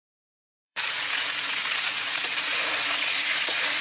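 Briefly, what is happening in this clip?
Cubes of pig blood sizzling in hot oil with fried garlic in a steel wok, a metal spatula scraping and clicking against the pan as they are stir-fried.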